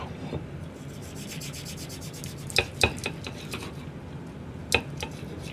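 A sashimi knife sawing through grilled chicken thigh, a quiet rasping of the blade through the crisp skin. A few sharp clicks come about three seconds in and again near five seconds.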